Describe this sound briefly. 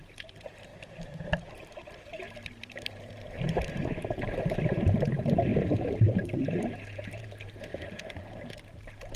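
Water gurgling and bubbling around an underwater camera on a coral reef, with scattered sharp clicks throughout.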